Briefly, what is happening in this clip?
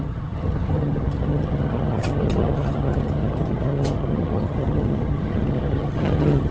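Commuter train running, heard from inside the carriage: a loud, steady rumble of wheels on the rails, with a few sharp clicks.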